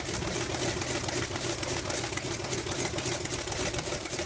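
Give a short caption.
Douglas A-1 Skyraider's Wright R-3350 18-cylinder radial engine running steadily at low, idle-to-taxi power, its propeller turning.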